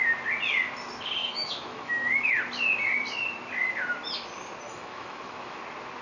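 A songbird singing one quick, varied phrase of whistled notes, several sliding up or down in pitch, lasting about four seconds over a steady faint hiss.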